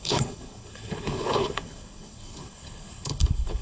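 Scissors snipping and crunching through the hard, armour-like scaled skin of a longnose gar: sharp clicks near the start, a short rasping cut, then more clicks with a dull thump about three seconds in.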